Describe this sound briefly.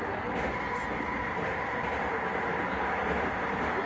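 SkyTrain car running on its rails: a steady rumble of wheels and track noise with the whine of its linear induction motors.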